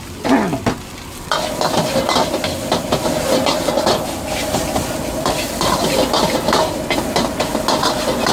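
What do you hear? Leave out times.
Food sizzling in a hot wok while a metal spatula scrapes and clanks against it in quick, irregular strokes.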